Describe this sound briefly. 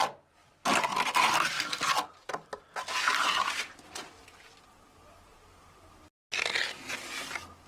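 Trowel scraping wet mortar into the concrete reveal around a PVC window frame.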